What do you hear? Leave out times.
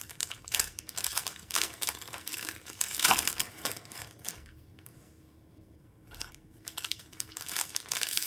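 Foil trading-card pack wrappers being torn open and crinkled by hand, in repeated bouts of crackling separated by short pauses.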